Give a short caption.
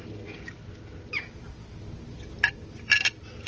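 A few sharp metal clinks and taps as the Copeland compressor's removed valve plate and head are handled.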